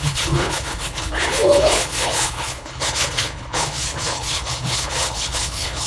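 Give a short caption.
A damp cloth rubbed back and forth over a raw timber slab in quick, repeated strokes, wetting the wood.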